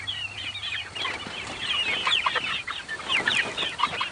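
A flock of chickens clucking and peeping, many short overlapping calls with no pause.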